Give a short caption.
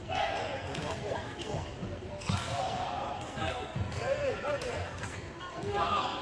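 Badminton hall ambience: frequent sharp cracks of rackets striking shuttlecocks on the surrounding courts.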